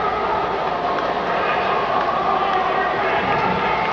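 Ballpark crowd noise: a steady, even din from the stands.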